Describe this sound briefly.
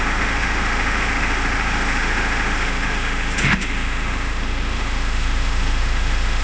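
DAF XF 460 truck's PACCAR MX-13 inline-six diesel idling steadily, heard from underneath the truck.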